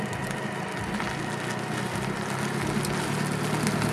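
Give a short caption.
Mercedes C 300d's 2.0-litre four-cylinder diesel engine running at low speed as the car drives toward and past, with tyre noise on asphalt. Both grow steadily louder as it comes close.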